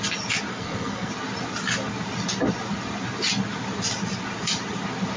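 Green plantain's peel being pulled off by hand: faint, scattered crackles and ticks of the tough skin tearing away from the fruit, the sharpest about two and a half seconds in.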